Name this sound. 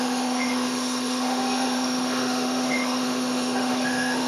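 pressure washer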